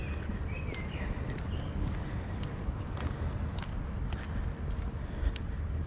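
Songbirds calling in trees: two runs of quick, short falling chirps, one just after the start and one about four to five seconds in, over a steady low rumble. Light footsteps on tarmac sound through.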